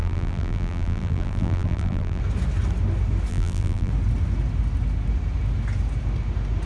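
Large off-highway dump truck's diesel engine idling: a steady low rumble that does not change.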